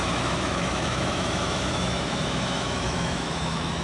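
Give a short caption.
Kubota M6040SU tractor's diesel engine running steadily under load as it drags a disc plow through a flooded rice paddy.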